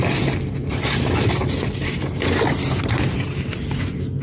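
Paper rustling and rubbing as a notebook is handled and opened to a blank page, with several short scrapes and a few light knocks.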